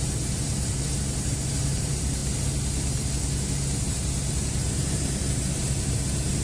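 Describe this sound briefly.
Helicopter in flight heard from inside the cabin: a steady low rotor and engine drone with a thin, high turbine whine above it.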